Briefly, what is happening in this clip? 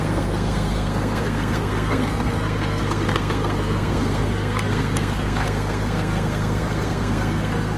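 Diesel engine of a heavy earthmoving machine running steadily.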